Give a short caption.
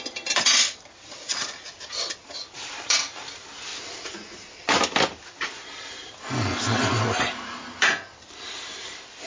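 Loose metal parts and spacers clinking and clattering against a tractor steering box housing as they are handled and fitted onto the shaft: scattered sharp clanks.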